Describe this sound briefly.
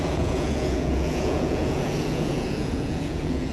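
City street traffic: cars and buses passing on the avenue, a steady low engine rumble that swells as vehicles go by.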